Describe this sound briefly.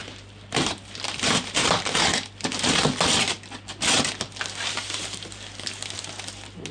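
Packing tape on a heavily taped cardboard shipping box being slit with a knife and the cardboard torn open: a run of sharp, irregular rips, cracks and crinkles.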